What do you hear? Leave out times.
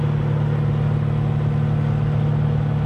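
County 1184 TW tractor's six-cylinder diesel engine running steadily under load, pulling a six-furrow plough through the soil.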